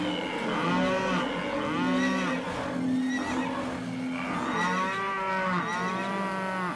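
Cattle mooing, several long calls overlapping one another, over a continuous noisy rumble.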